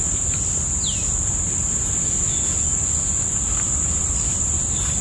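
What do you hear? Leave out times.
Steady, high-pitched drone of an insect chorus held on one pitch, with a few short clicks scattered through it.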